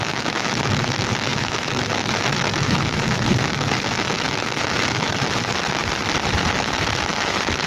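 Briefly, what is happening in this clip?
Rain falling steadily: a dense, even patter of drops.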